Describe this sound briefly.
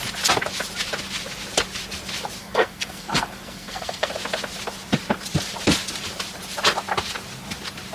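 Scattered light knocks and taps of a mop working across the floor.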